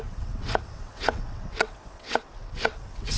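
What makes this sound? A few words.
knife chopping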